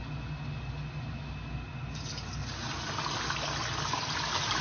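Pieces of pork belly dropped into hot cooking oil in a wok: the oil begins sizzling suddenly about two seconds in and grows louder as it keeps frying. A steady low hum runs underneath.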